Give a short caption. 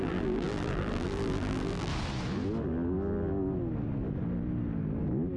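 Motocross bike engine heard from on the bike itself.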